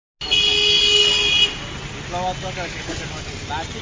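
A vehicle horn honks once, a steady, loud blare lasting about a second and a half, right after a brief dropout in the audio.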